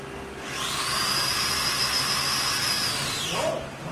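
Small electric slot-car motor run up to a steady high whine for about three seconds, then winding down in pitch as it is let off.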